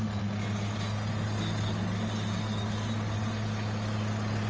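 A vehicle's engine runs with a steady low hum and road noise, heard from inside the cabin.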